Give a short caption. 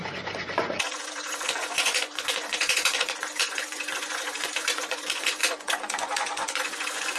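Hand whisk beating a thin egg, sugar, milk and melted-butter batter in a ceramic bowl: quick, busy clicking and scraping of the wire against the bowl.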